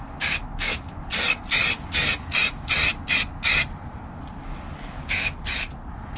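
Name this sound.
spray can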